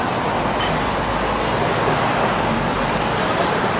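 Steady city street traffic noise: a continuous even rush of passing vehicles.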